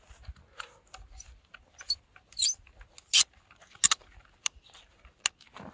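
Handling clicks and rattles as a side handle is fitted onto a cordless drill: about six short, sharp clicks, the loudest near the middle.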